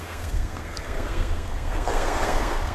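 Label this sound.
waves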